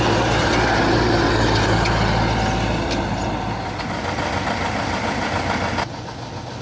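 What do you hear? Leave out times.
Diesel engine of a brick-loaded Thaco dump truck running as it drives slowly, a loud steady low hum.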